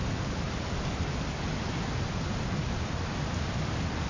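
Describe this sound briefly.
Heavy rain pouring down in a steady, dense hiss, with a low rumble underneath and no breaks.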